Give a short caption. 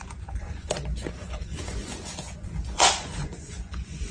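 A coated-canvas wallet being folded and handled, with a soft rustle and small clicks.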